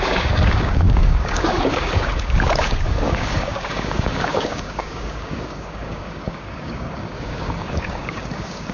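River water splashing and sloshing as a hooked trout thrashes at the surface and a landing net is held in the shallows, with a sharp splash just after the start. Wind buffets the microphone.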